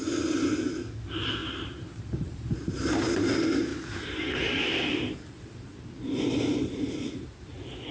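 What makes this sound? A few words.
breathing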